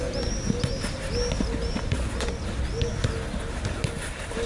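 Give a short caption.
Footballs being kicked and passed on artificial turf.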